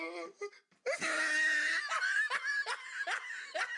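A person laughing hard: a loud shriek about a second in, then rapid repeated bursts of laughter, about three a second.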